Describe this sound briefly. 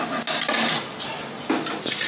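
Steel ladle scraping and clinking against a steel kadhai and a steel plate as cooked vermicelli is stirred and served.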